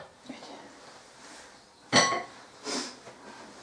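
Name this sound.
mixing bowl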